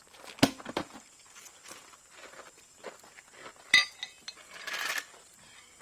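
A car wheel set down on a gravel road with a couple of knocks, then, about three and a half seconds in, a sharp metallic clink of a tool with a short ring, followed by a brief gravelly crunch.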